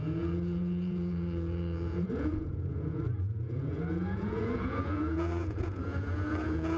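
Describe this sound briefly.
A Peugeot 106 race car's Honda 1000 cc engine, heard on board.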